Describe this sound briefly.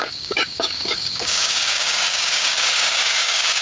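A metal spatula scrapes and clicks rapidly against a wok as chopped garlic and chilli fry in oil with a light sizzle.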